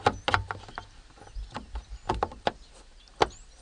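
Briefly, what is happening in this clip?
Halogen H11 low-beam bulb being worked back into a 2019 Ford Ranger's headlamp housing by hand: an irregular run of sharp plastic clicks, taps and scrapes, about a dozen.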